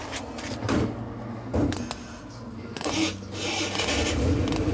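Steel coil spring being unscrewed by hand from a handbrake cable: two sharp metallic clicks about a second and nearly two seconds in, then a continuous rasping of the coils from about three seconds in.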